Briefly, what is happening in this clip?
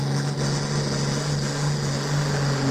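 John Deere 4050's turbocharged six-cylinder diesel running flat out under heavy load while pulling a weight-transfer sled. The engine note holds steady.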